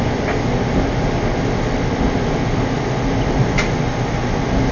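Clothes dryer converted to a heat pump dryer with a ducted-in dehumidifier, running: a steady mechanical hum and whir with a steady tone, and a single short click about three and a half seconds in.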